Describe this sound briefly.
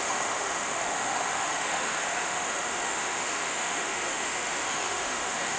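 Distant freight-train diesel locomotives drifting slowly in toward a stop signal, heard as a faint low running sound under a steady hiss.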